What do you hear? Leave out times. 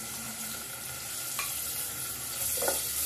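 Chopped onion sizzling steadily in hot mustard oil in a metal pan.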